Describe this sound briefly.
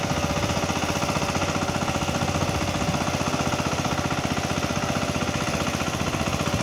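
Power tiller's engine running steadily as it drives a rotavator through flooded mud, puddling a rice field.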